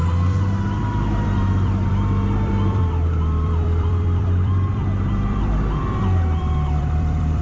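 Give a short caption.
Fire truck sirens running.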